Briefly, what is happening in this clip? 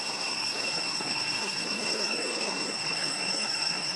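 Steady outdoor ambience: a continuous high-pitched drone held on one pitch over a rushing background noise.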